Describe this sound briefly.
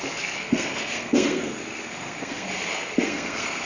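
Marker pen writing on a whiteboard: faint scratching of the tip, with about five short taps as it meets the board.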